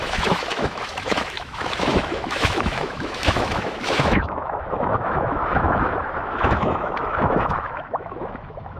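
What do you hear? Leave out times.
A golden retriever puppy splashing and wading through shallow water, close to a microphone on his harness: irregular splashes and sloshing over a wash of water.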